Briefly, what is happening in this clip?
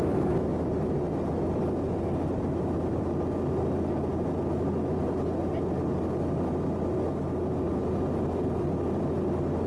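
Steady cabin noise of a Bombardier CRJ-700 in flight: the rear-mounted GE CF34 turbofans and airflow, loud and even.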